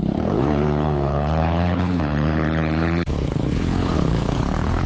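Enduro dirt bike engine revving up and held at high revs with a slightly wavering pitch, stopping abruptly about three seconds in, followed by a lower, rougher engine rumble.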